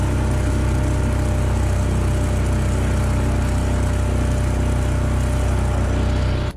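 Outboard motor of a small aluminum fishing boat running steadily at speed while the boat is under way. It cuts off suddenly near the end.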